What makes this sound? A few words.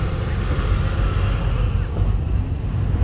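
car engine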